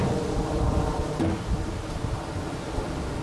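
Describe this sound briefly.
Long wooden boards knocking against a pickup truck's bed as they are loaded and slid in: three separate knocks.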